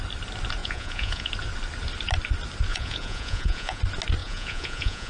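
Footsteps on a wet concrete walkway: soft low thumps about every half second, with several sharp slapping clicks. A faint steady high tone runs behind.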